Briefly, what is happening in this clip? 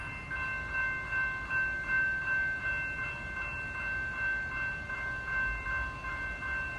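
Railroad crossing warning bell starting up and ringing steadily in rapid, even strokes: the crossing has been activated by an approaching train.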